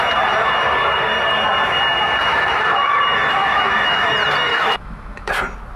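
Street ambience at a burning building: a continuous rushing noise with a steady high-pitched tone over it, cutting off suddenly about four and a half seconds in.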